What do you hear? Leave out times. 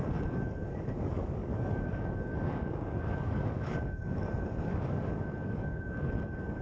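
Wind buffeting the action camera's microphone and water rushing past a windsurf hydrofoil board sailing at speed, a steady rumbling roar.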